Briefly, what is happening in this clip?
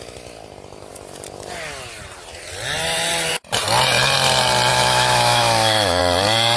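Two-stroke chainsaw revving to full throttle in four bursts and dropping back to idle between them, its pitch sagging and wavering as the chain bites into birch logs.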